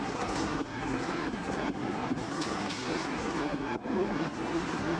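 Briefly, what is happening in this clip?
A marker pen writing on a whiteboard in short strokes over a loud, steady mechanical background noise with a constant hum.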